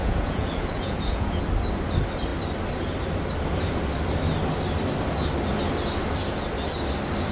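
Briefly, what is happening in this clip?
Steady rush of small waves washing onto a sandy beach, with many birds chirping over it throughout.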